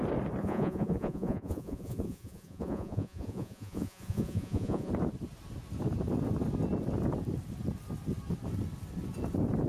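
Wind buffeting the camera microphone in uneven low rumbling gusts, with brief dips around the middle.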